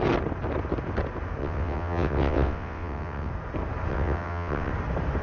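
Wind buffeting the microphone in gusts over a steady low rumble, with the strongest gusts near the start and about one and a half seconds in.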